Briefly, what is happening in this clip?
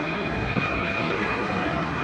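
BNSF freight train's diesel locomotives approaching and passing, growing steadily louder.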